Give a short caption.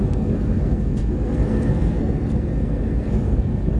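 Steady cabin noise inside an Airbus A320 on approach: an even, low roar of engines and airflow, with a faint steady tone over it.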